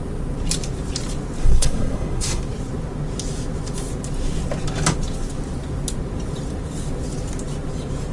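Gloved hands handling trading cards and a clear plastic card holder: scattered light clicks and taps, with one louder thump about one and a half seconds in.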